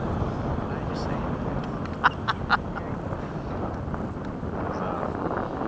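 Steady wind noise on the microphone, a low, even rush, with three brief sharp sounds a little over two seconds in.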